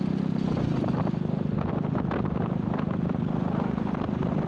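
Motorcycle engine running at a steady cruise, with road and wind noise.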